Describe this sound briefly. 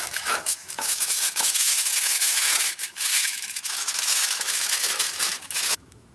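Aluminium foil crinkling and crackling as it is handled and folded.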